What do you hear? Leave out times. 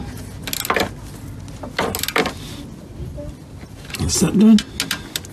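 Scattered metallic clinks and clicks of a socket ratchet and bolts as an exhaust bracket is refitted under a car.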